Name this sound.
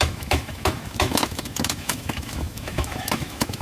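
batoning wood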